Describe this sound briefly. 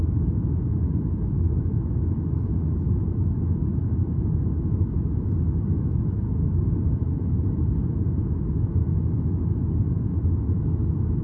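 Steady low roar of a Boeing 737 MAX 8's passenger cabin in flight: airflow and engine noise, even throughout.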